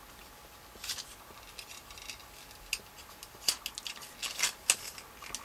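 Light clicks and ticks of plastic toy parts being moved and snapped into place by hand as the Green Raker transforming robot toy is put into robot mode: a few faint, separate clicks, coming closer together toward the end.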